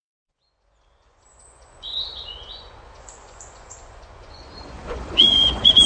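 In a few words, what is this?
bird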